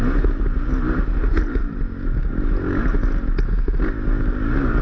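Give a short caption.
Off-road dirt bike engine under racing load, revving up and down without a break, with the bike clattering over rough ground.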